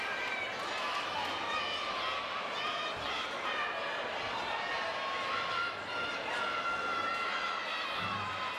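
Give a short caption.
Crowd of spectators shouting and cheering continuously, many voices overlapping at a steady loud level.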